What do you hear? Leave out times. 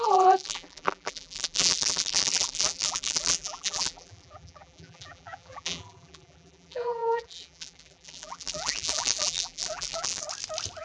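Guinea pigs rustling through hay and wood-shaving bedding in their cage, in three long bursts.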